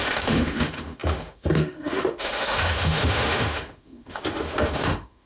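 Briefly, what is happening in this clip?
Handling noise as engine parts are picked up and set down: irregular rustling with a few sharp knocks.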